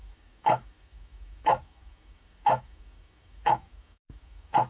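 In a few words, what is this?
clock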